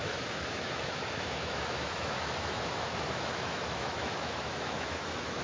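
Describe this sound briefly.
A small forest brook rushing and splashing over a little cascade, a steady water noise.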